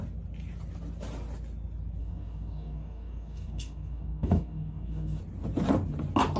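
Large cardboard shipping box being handled and opened: a few sharp knocks and scrapes of cardboard, most of them in the second half. Under them runs a steady low hum that fades out near the end.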